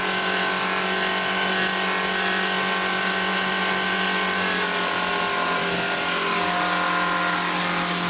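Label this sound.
outboard motor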